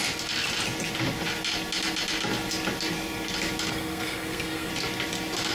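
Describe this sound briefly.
Small irregular clicks and scratches of a tool and fingers working a rubber drive belt onto the pulleys inside an open cassette deck, over a faint steady hum.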